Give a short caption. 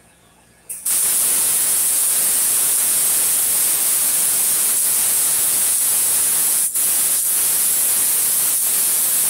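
Electric welding arc burning with a loud, steady hiss.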